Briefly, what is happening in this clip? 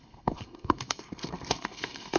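Irregular taps, knocks and rustles of cardboard trading-card boxes being handled and set down on a table.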